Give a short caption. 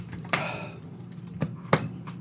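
Hands handling and opening a trading-card box of cardboard and plastic wrap.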